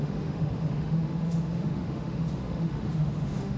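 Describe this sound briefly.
Tram running, heard from inside the car: a steady low rumble.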